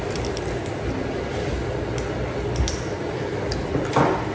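Cooked blue crab being eaten by hand: faint small clicks as the shell is picked apart, then a short, louder wet slurp about four seconds in as meat is sucked from the shell.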